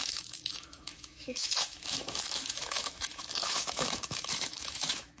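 Foil booster-pack wrapper being torn open and crinkled by hand, a dense crackling that peaks about two seconds in and again near four seconds, then stops about five seconds in.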